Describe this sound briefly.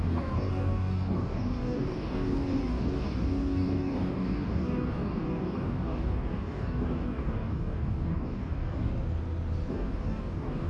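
Street traffic: car and bus engines running and moving past at low speed, a steady rumble.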